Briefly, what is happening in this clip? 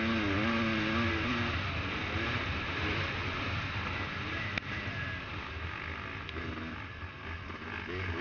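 Off-road vehicle engine revving up and down again and again as it is ridden along a trail, over a steady rushing noise.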